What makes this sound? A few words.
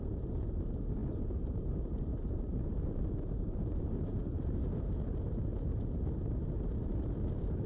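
wind noise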